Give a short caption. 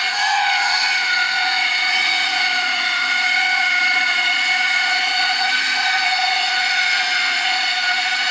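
Small homemade ducted coaxial copter hovering: its electric motors and propellers give a steady high-pitched whine with overtones.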